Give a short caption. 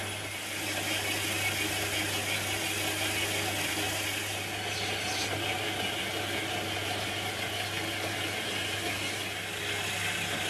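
Metal-cutting band saw (Huvema 712) running and sawing through a thick round metal bar under flowing coolant: a steady motor hum under the rasp of the blade in the cut.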